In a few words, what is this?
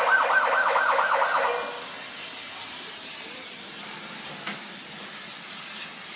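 siren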